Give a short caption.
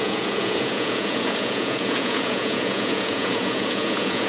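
Oyster blade steak sizzling as it sears on a hot cooking surface, a steady frying hiss with a few sharp clicks.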